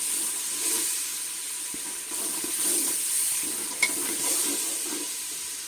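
Spice masala sizzling in oil in a metal pot while a slotted steel spatula stirs and scrapes through it, with one sharp click of the spatula against the pot about three and a half seconds in. The sizzle eases a little toward the end.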